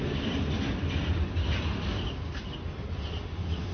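Steady low rumble of a running vehicle, with a few clicks and short high chirps repeating above it.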